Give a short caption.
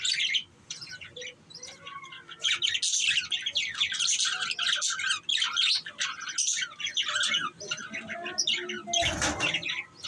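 A flock of budgerigars chirping and chattering.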